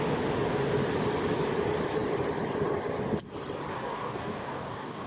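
Steady rush of water pouring over a concrete spillway and churning in the channel below. About three seconds in it dips briefly, then carries on a little quieter.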